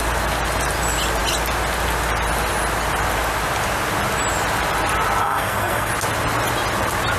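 North American beaver chewing bark held in its forepaws: a quick run of crisp crunching clicks at the start, then softer scattered gnawing ticks over a steady background hiss.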